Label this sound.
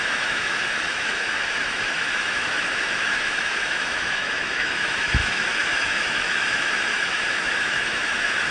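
river rapids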